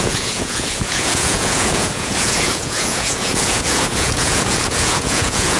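Hands rubbing briskly over the skin of a person's back to warm it up, in repeated strokes a few times a second.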